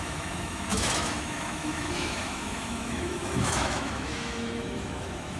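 Hydraulic panbrake folder running with a steady hum, broken by three sharp clanks about a second in, near the middle and near the end.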